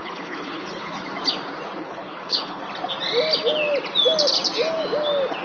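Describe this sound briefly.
Common linnet singing: a fast, varied twitter of chirps and trills.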